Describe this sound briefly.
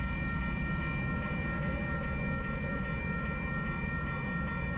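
Railroad grade-crossing bell ringing steadily over the low rumble of a freight train that has just cleared the crossing.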